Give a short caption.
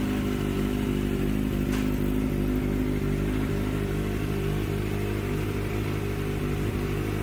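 A motorcycle engine running steadily at idle, its pitch unchanging.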